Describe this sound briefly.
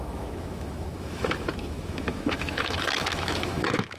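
Fishing gear being handled aboard a small boat.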